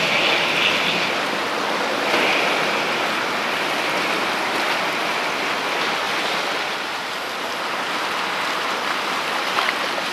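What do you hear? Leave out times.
Sea water washing and lapping, with wind.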